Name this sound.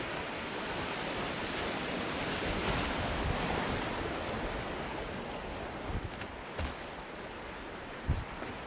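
river rapid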